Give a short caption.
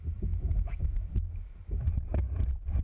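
Action camera being grabbed and turned on its mount.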